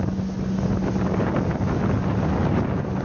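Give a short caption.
Wind buffeting the microphone aboard a moving boat, over the steady hum of the boat's motor.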